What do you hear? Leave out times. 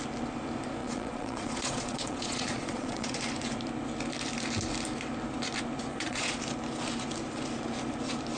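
Small clear plastic zip-lock bag crinkling and rustling as it is handled and bundles of thread are pushed into it, in irregular short crackles.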